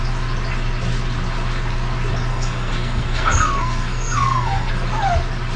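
Basset hound puppy whimpering: three short, falling squeaks about halfway through, over a steady low hum.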